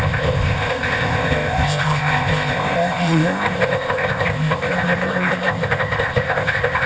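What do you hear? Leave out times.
Four-cylinder enduro race car's engine heard from inside the cabin, running under load among a pack of cars.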